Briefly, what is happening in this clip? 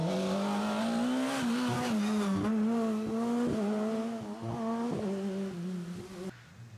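Rally cars driving hard one after another on a wet tarmac stage, their engines revving high and dropping back again and again through gear changes and lifts, with the hiss of tyres on the soaked road.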